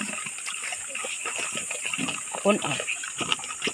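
Wet pig mash of rice bran and corn squelching and splashing as it is mixed by hand in a basin, a run of small irregular wet clicks and slaps, with a couple of brief voices.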